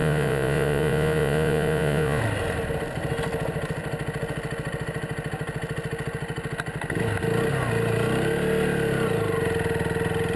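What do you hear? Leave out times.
Small motorbike engine running on the move, its pitch climbing and dropping with the throttle.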